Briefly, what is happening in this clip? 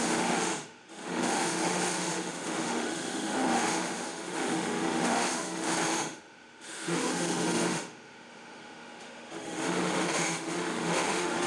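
Wood lathe's electric motor running with a steady hum while a hand turning chisel cuts the spinning wooden spindle, a dense scraping rasp.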